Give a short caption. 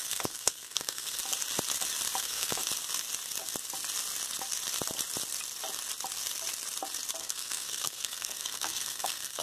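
Chopped garlic sizzling and crackling in hot mustard oil in a kadai.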